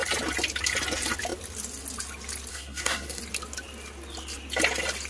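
Mountain spring water trickling and splashing over rocks, with small drips and clinks from a plastic ladle. About four and a half seconds in, water poured out of the ladle splashes onto the stones.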